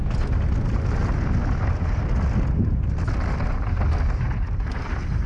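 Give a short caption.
Wind buffeting a clip-on microphone and mountain bike tyres rolling fast over dry dirt and loose stones on a downhill descent, with scattered knocks from the bike over rough ground.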